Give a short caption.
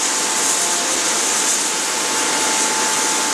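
Steady running noise of a 16-ton hydraulic closed-die forging hammer and its hydraulic power unit, with a constant whine.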